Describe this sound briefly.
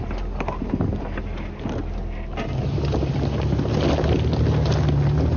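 Off-road vehicle engine running at a low crawl over a rocky trail, with rocks crunching and clicking under the tyres.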